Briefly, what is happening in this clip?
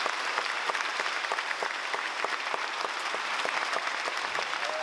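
A church congregation and choir applauding: many hands clapping together in a steady, sustained ovation.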